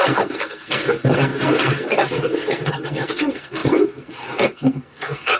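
Cardboard case and shrink-wrapped boxes being handled: a few seconds of rustling and scraping, then several sharp knocks near the end.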